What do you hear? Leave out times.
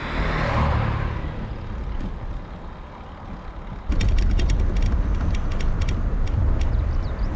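Road vehicle noise.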